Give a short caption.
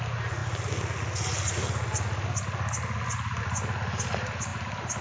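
Batter fritters of ripe mango deep-frying in hot mustard oil in a wok, sizzling steadily with scattered crackles.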